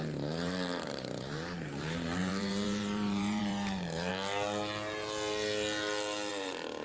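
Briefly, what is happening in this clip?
Engine and propeller of a large radio-controlled aerobatic plane, revving up and down over and over as it hovers and manoeuvres low over the runway.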